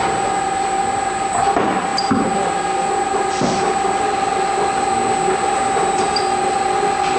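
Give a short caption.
FARBAL FM5D automatic film wrapping machine running.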